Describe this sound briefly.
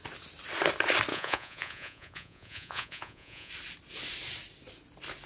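A sheet of paper being folded and creased by hand into a paper airplane.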